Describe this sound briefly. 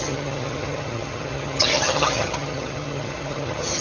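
Water being poured into a stainless-steel pot on a gas stove: a steady hiss of running water.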